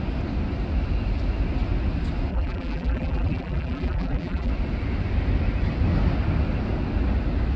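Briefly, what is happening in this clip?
Steady low rumble of wind on the microphone out on an open ship deck, with no distinct events in it.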